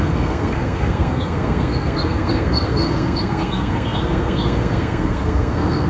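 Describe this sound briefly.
Ducklings peeping.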